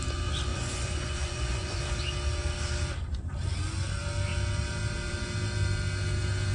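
Celestron NexStar GT telescope mount's motors whining steadily as the mount slews under hand-controller command. About three seconds in the whine cuts out for a moment, then starts again, rising in pitch before it settles.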